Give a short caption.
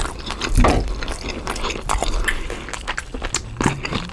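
Close-miked eating of a whole rotisserie chicken.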